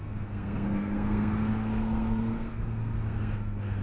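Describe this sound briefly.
Yamaha MT-09's inline three-cylinder engine running under way at a mostly steady pitch.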